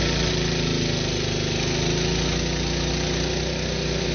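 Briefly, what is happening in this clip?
MTD snowblower's Tecumseh small engine running steadily while it clears heavy wet snow.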